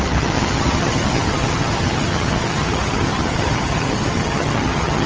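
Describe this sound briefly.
Steady wind noise, an even hiss.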